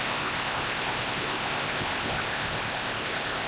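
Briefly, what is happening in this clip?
Steady, even rush of falling water, as from a small cascade into a pond.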